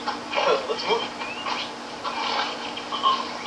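Film soundtrack playing through a television speaker and picked up in the room: short voice sounds and chirps over a steady low hum.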